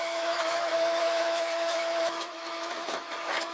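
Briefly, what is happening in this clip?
Excavator with a hydraulic concrete crusher attachment breaking up a reinforced concrete staircase: a steady hydraulic whine with scattered cracking and crunching of concrete.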